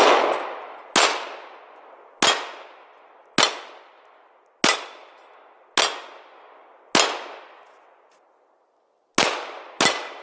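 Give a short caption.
Grand Power X-Calibur 9mm pistol firing twelve shots.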